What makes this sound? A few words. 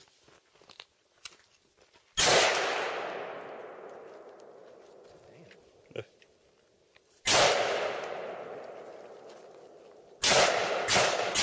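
rifle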